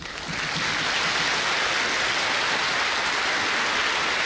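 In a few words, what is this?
applause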